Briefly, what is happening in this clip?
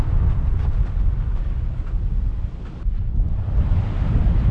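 Strong wind buffeting the microphone with a heavy low rumble, over the wash of small waves breaking and foaming on a pebble beach.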